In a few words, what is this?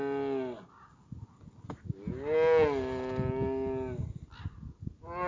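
animal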